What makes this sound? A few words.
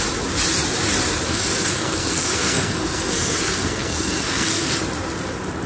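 frying batter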